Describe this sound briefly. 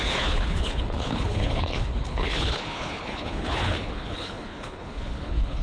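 Figure skate blades scraping and carving across the ice in a quick footwork sequence.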